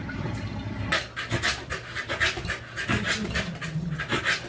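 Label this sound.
dog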